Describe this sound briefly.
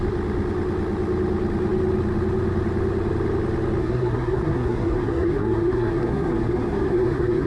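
Mercedes-Benz O405N2 city bus's diesel engine running steadily.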